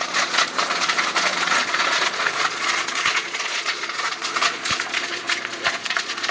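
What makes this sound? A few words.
blender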